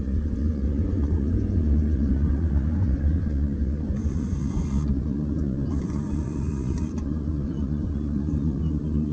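Twin-engine jet airliner's engines making a steady low rumble as it climbs away just after takeoff.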